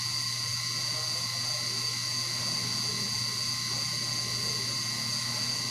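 Steady electric motor hum with a constant high whine, unchanging in level.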